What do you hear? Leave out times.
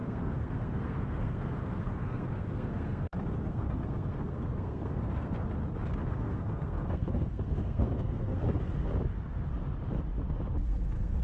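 A ute driving along a sealed road.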